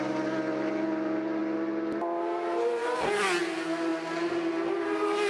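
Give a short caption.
Racing motorcycles passing at full speed one after another, engines revving hard, each engine note dropping sharply in pitch as the bike goes by. Several fly-bys follow in quick succession.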